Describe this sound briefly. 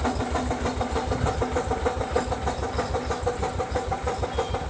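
5/8-scale Wood Brothers 22-70 steam traction engine running under way, its exhaust beating out a fast, even chuff with some steam hiss. It grows steadily fainter as it pulls away.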